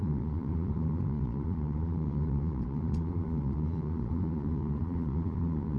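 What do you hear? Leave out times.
Steady engine hum and rumble of a Boeing 737 MAX 8's CFM LEAP-1B engines at taxi power, heard inside the cabin by the wing. A couple of faint clicks sound over it.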